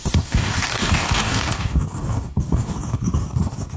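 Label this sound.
scraping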